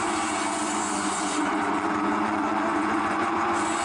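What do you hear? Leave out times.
Belt-driven circular saw bench cutting a log into short rounds.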